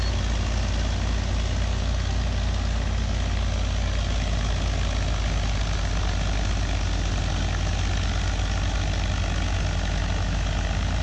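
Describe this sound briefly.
Antique diesel crawler dozers running steadily while pushing dirt, the nearest a Caterpillar D8, giving a continuous deep engine drone.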